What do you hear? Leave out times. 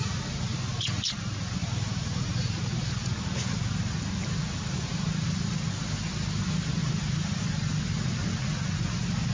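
Forest background: a steady high-pitched drone over a low rumble.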